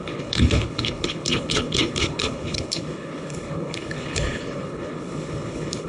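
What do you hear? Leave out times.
Precision screwdriver working micro screws into the heatsink plate of an M.2-to-PCIe adapter card.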